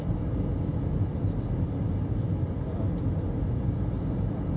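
Steady drone of an Airbus A320 airliner heard from inside the passenger cabin on descent: engine and airflow noise, even throughout with a faint steady hum.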